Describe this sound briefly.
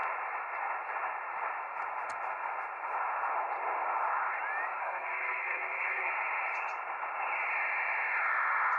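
Single-sideband receiver hiss from an amateur radio transceiver tuned across the 2 m downlink of the FunCube-1 (AO-73) satellite.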